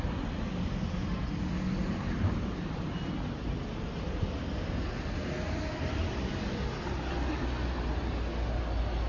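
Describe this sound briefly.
Street ambience: wind rumbling on the microphone in gusts that come and go, over road traffic noise.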